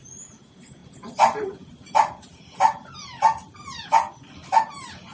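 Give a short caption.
A dog yapping.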